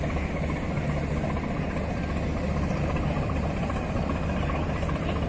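Steady low drone of a ship's engine, a deep, unchanging hum under a broad rushing noise.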